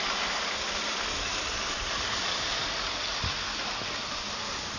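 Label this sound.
dump truck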